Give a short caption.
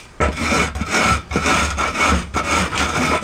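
A wooden straightedge and a trowel scraping back and forth across sand-and-cement deck mud while screeding a sloped shower floor around the drain.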